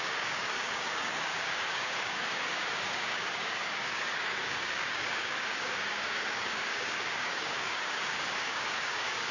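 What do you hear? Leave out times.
Lionel O-gauge model trains running on the layout: a steady, even rolling noise of wheels and motors on the track.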